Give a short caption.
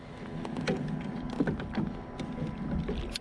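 Wind on the microphone and water lapping against a plastic kayak hull.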